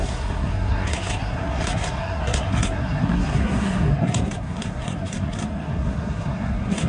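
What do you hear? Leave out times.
A slow-moving diesel locomotive consist led by an EMD SD60E, the engines rumbling at low throttle.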